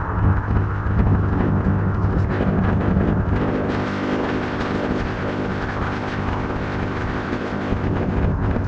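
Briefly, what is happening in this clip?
Wind buffeting a bicycle-mounted action camera's microphone at racing speed, a loud steady rushing noise with road and tyre hum underneath.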